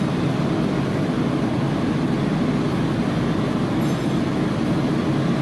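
Steady low rumbling ambience heard from inside an airport terminal through the window glass, with no distinct events, constant in level.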